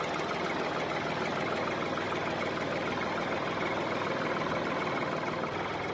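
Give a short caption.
An engine idling steadily, a dense even running noise with no change in speed, that starts abruptly and cuts off just as abruptly.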